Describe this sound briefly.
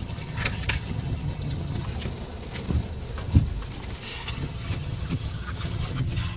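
Steady low rumble heard from inside a car in heavy rain, with a few scattered knocks.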